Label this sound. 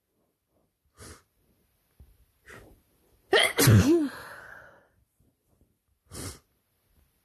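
sneeze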